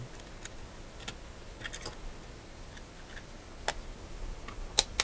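Plastic case halves of a Canon LC-E5E battery charger being handled and fitted together: scattered light clicks and taps, with a sharper pair of clicks about five seconds in.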